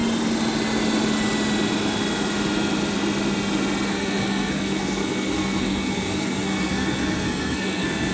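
Heng's Vortex II RV roof vent fan spinning down from high to low speed: a steady rush of air with a motor-and-blade hum whose pitch slowly falls, then holds steady for the rest of the time.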